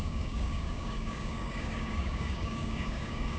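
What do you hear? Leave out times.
Truck engine and road noise heard inside the cab while cruising on a highway: a steady low rumble with a thin, steady whine above it.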